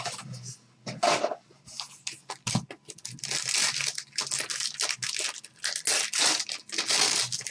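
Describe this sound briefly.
Plastic shrink wrap and foil card packs being torn open and crinkled by hand, in many irregular bursts of tearing and rustling.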